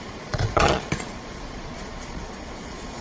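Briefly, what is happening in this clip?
A plastic spoon and scissors clinking and knocking against a stainless steel mixing bowl while fried tofu puffs are emptied.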